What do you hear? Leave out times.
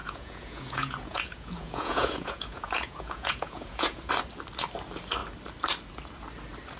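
A person chewing mouthfuls of chicken curry and rice eaten by hand: many irregular wet clicks and smacks of the mouth, with a few longer, louder stretches.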